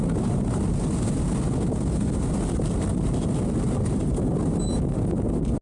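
Boat motor running underway, with wind buffeting the microphone as the boat moves across open water. The sound cuts off suddenly near the end.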